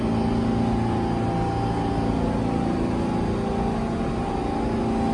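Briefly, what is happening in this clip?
New York City subway train standing at the platform with its motors and equipment running.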